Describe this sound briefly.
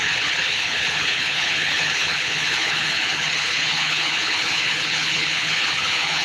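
Band sawmill running, its blade ripping lengthwise through a mahogany log.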